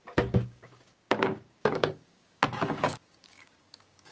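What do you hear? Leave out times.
Darkroom equipment being handled.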